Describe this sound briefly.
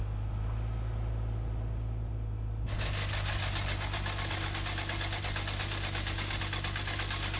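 Mini excavator's engine running steadily, with its hydraulic finger-bar mower head clattering rapidly as the reciprocating knives cut brush.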